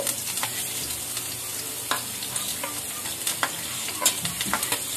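Garlic cloves sizzling in hot cooking oil in a nonstick frying pan, a steady fry with scattered small pops at irregular moments.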